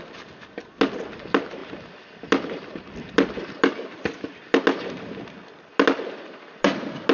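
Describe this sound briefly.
Fireworks display going off: dozens of sharp bangs at irregular intervals, some in quick clusters, with a lower rumbling haze between them.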